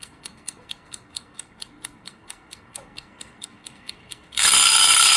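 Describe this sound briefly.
Wind-up mechanical kitchen timer ticking steadily.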